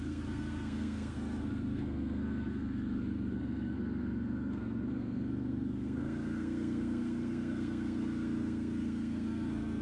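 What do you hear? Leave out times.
ATV engine running continuously while riding.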